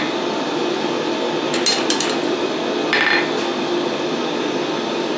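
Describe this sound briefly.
Hot, freshly riveted blacksmith tongs being worked open and closed at the joint to free the hinge.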